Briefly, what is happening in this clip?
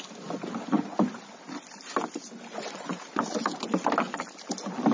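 Water sloshing and slapping against a small boat's hull, with irregular knocks and rustling as a floating gillnet and its floats are fed out over the gunwale by hand.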